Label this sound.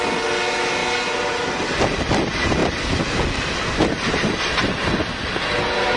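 freight train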